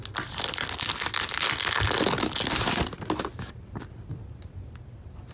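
Plastic packaging crinkling and rustling as a paper notebook insert is handled, a dense crackle for about three seconds that then stops.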